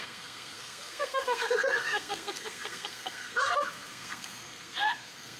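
A man's voice laughing and whooping in short bursts while riding a rope swing: a quick run of laughs about a second in, a loud yelp a little past the middle and a short one near the end.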